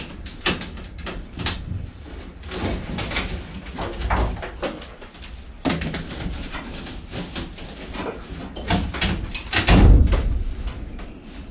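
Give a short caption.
Cordless power drill running under load in two bursts.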